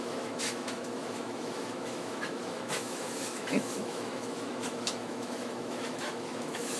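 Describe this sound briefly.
Push broom bristles scraping on concrete in short, separate strokes.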